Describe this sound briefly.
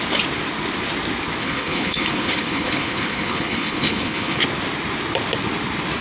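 Dishes and utensils clinking and knocking in scattered light taps over a steady faint background.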